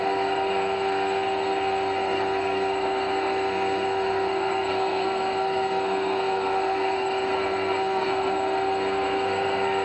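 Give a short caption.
An X-UAV Talon's brushless electric motor spinning its pusher propeller in cruise flight, heard from the plane's onboard camera as a steady, high whine.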